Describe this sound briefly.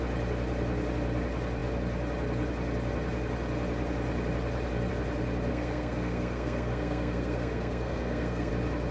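Top-loading washing machine with a central agitator spinning its drum at speed in the spin cycle: a steady motor and drum hum that does not change.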